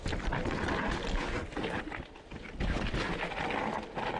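Mountain bike clattering and rattling over rocks and roots on a descent, with a rush of dense knocks and scrapes from tyres and frame. Two louder stretches, the first in the opening seconds and the second about three seconds in. The trail is slippery.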